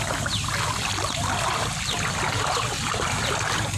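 Shallow water sloshing and trickling as a person wades and feels about with his hands in muddy water, many small irregular splashes over a steady low hum.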